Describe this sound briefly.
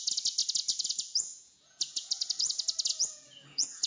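Purple-throated sunbird (kolibri ninja) singing.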